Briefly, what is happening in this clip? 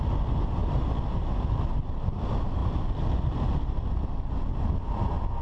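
BMW F10 5 Series saloon at track speed, heard from inside the cabin: a loud, steady rush of engine, tyre and road noise.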